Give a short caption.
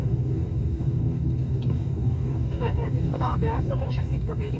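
Steady low drone of a high-wing turboprop airliner's engines and propellers, heard inside the cabin as the aircraft taxis.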